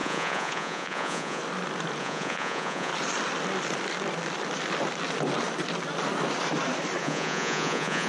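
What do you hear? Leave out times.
Ice hockey game: a steady scrape of skates on ice with a few sharp clacks of stick and puck, and players' voices calling out.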